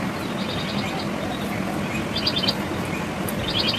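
A small bird chirping in short quick trills three times, over a steady low background hum.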